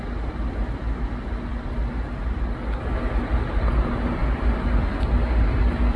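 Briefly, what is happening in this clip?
Steady low outdoor rumble with a faint hum, growing gradually louder.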